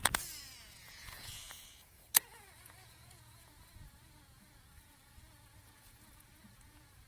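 Baitcasting reel during a cast and retrieve. The spool whirs out on the cast, there is one sharp click about two and a half seconds in, and then a faint, steady whir as the handle is cranked to reel in.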